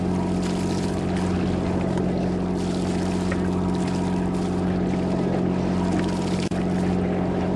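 Boat engine running steadily, a constant low hum, with a hiss of wind and water behind it.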